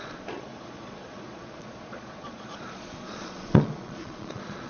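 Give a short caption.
Cedar boards being handled on a wooden workbench: a few sharp wooden knocks.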